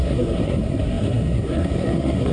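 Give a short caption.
Helicopter engine and rotor noise heard from inside the cabin in flight.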